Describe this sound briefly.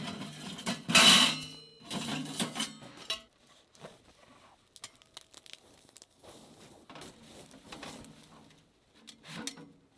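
A small sheet-metal camp wood stove being handled and set down, with irregular metal clanks and rattles.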